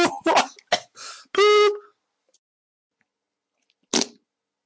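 Short comic body and mouth noises. A run of brief sounds is followed by a held buzzy tone about one and a half seconds in, then one short noisy puff about four seconds in.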